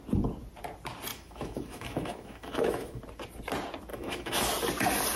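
Cardboard packaging being handled: a graphics-card box's outer sleeve being slid off the inner box, with a few soft taps and knocks and a quiet scraping slide near the end.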